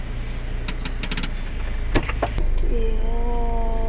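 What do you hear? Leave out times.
A vehicle engine idling steadily.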